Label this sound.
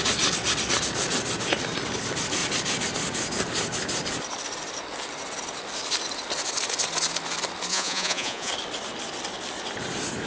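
cloth rubbing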